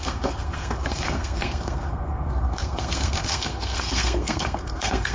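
Folded paper instruction leaflet being handled and unfolded: crisp paper rustles and crackles, busier in the second half, over a low steady hum.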